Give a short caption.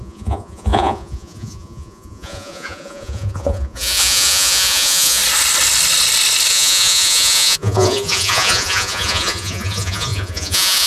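Kitchen tap running into a stainless steel bowl of cauliflower florets as they are rinsed, the water splashing over them in two long stretches with a short break between.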